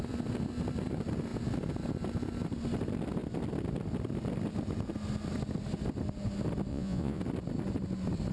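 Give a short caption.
Honda CBR600RR's inline-four engine running in fourth gear, its note rising and easing with the throttle through the bends, under a heavy rush of wind on the onboard microphone.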